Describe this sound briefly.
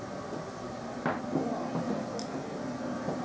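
A lifeboat's diesel engines idling, heard inside the hull as a steady hum with several tones.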